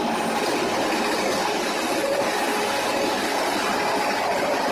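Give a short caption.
Wood shredder's toothed rollers grinding a whole tree trunk into chips: a loud, continuous grinding with a thin high whine running through it.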